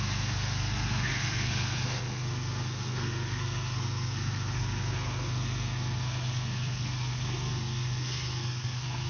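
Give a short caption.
Six-head multihead weigher running: a steady, loud low hum from its vibratory feed pans.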